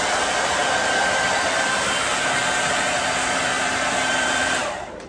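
Handheld hair dryer blowing steadily with a faint whine, then switched off about four and a half seconds in, its fan winding down.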